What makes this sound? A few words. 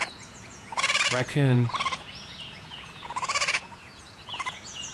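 animal calls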